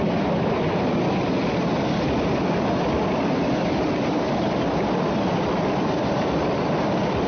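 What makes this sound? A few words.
freight train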